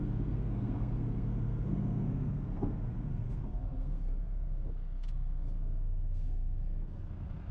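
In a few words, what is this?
truck engine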